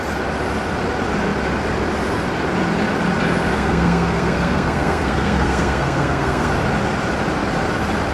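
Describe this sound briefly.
A steady engine-like rumble of a motor vehicle with a faint high whine.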